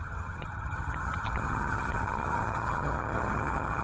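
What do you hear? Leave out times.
Strong wind buffeting the microphone, a steady heavy rumble under a constant rushing hiss.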